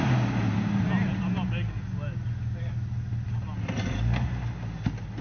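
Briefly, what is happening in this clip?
Jeep engine idling as the Jeep crawls over boulders.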